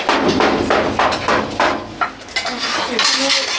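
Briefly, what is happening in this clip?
Repeated, irregular metallic banging and rattling, like knuckles knocking on a sheet-metal door, in clusters of quick strikes with short ringing after each, with brief voices mixed in.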